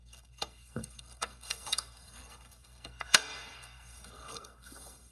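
Plastic and carbon fibre parts of a BMW M2 CS kidney grille clicking and knocking as the grille inserts are pushed and snapped into the surround by hand. There are a few light clicks in the first two seconds and one loud sharp snap about three and a half seconds in.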